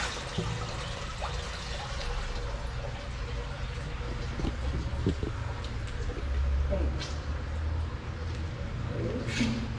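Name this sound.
footsteps in water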